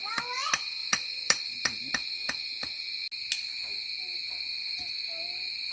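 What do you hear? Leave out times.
Insects droning in two steady high tones.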